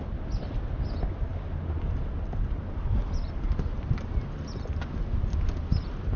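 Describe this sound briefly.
Footsteps walking on a paved path, a run of short, sharp steps, over a low rumble of wind on the microphone.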